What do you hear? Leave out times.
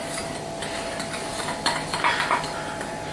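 Metal spoon stirring a dry powder mix in a glass bowl: a faint, soft scraping.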